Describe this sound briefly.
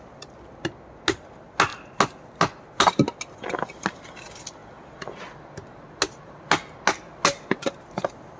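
Dry wood being chopped and split into kindling: sharp, irregular cracks and knocks, some in quick clusters, with splintering.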